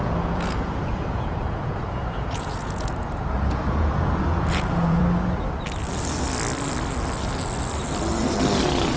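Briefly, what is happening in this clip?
Steady rumble of road traffic.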